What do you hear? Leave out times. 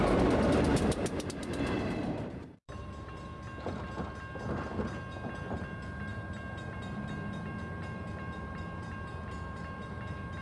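Diesel locomotive horns blowing loud multi-note chords, the chord changing several times.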